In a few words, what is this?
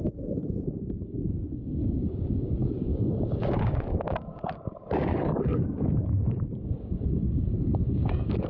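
surf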